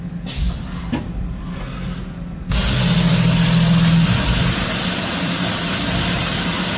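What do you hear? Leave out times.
Milling machine fly-cutting an 11-thousandths facing cut across a cold-rolled 1018 steel plate, with the spindle turning at 680 RPM: a steady machine running sound with a few fixed tones.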